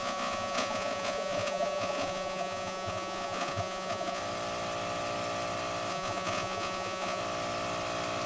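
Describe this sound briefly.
ARB CKMTA12 twin-motor 12-volt air compressor running steadily while inflating a truck tire.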